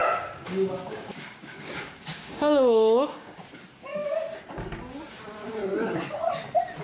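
Small dogs whining and yipping on and off, with one loud drawn-out whine about two and a half seconds in that dips and rises in pitch.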